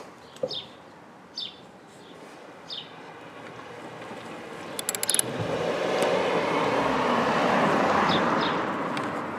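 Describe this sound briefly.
Ratchet wrench clicking in short runs as a socket turns the retaining nut on a car's rear wiper arm.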